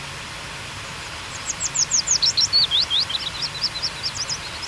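A small songbird sings one rapid run of short, down-slurred whistled notes that step down in pitch and then climb back up, over a faint steady hiss.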